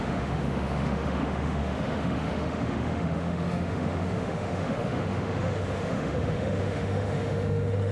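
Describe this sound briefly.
Diesel engine of a small coastal aggregates carrier passing close by.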